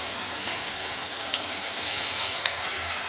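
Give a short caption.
Batter-coated chicken pieces deep-frying in hot oil in a kadai: a steady sizzling hiss of bubbling oil.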